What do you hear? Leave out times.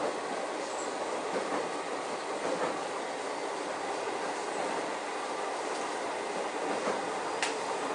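Keio 7000 series chopper-controlled electric train heard from inside the car.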